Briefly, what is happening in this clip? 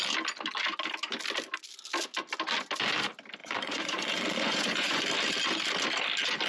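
Anchor chain rattling out of the anchor locker and over the boat's bow fitting as the anchor goes down. It starts with a few separate clanks.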